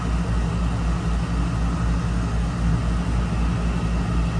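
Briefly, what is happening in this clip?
Payne PH13 heat pump outdoor unit running in heat mode with a steady hum and whine.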